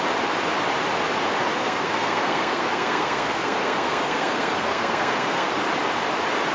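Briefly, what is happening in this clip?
Bow Falls on the Bow River: white water pouring over the rock steps. The rushing is loud and steady throughout, with no breaks.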